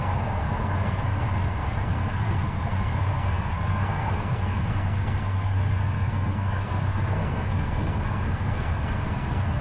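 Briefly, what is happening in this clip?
Steady running noise of a moving Trenitalia Intercity Notte passenger coach: wheels on rails and a low hum, heard from inside the compartment.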